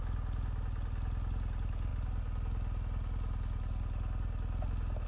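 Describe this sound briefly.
Adventure motorcycle engine running steadily at low speed on a dirt track.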